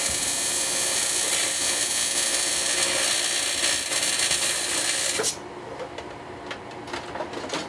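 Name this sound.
welding arc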